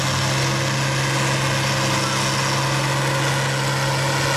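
Farmall tractor engine working hard under full load as it drags a weight-transfer pulling sled, a loud, steady drone holding one pitch.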